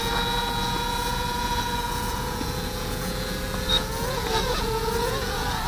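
Vifly R220 M2 FPV racing quadcopter's 2205 2600KV brushless motors whining in flight, a steady pitched whine that rises slowly, then wavers up and down from about three and a half seconds in as the motors speed up and slow down. A short high beep about three and a half seconds in.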